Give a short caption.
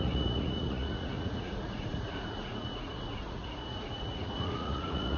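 Car alarm going off.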